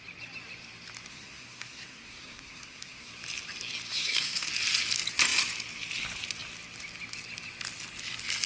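Bicycle tyres hissing and crackling over wet pavement as riders pass close by, swelling in the middle with a sharp click about five seconds in.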